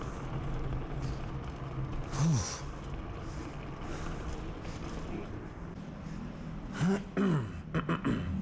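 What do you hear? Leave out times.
BMX bike rolling over paved ground: steady noise of the tyres and wind on the chest-mounted camera's microphone, with scattered clicks and rattles from the bike.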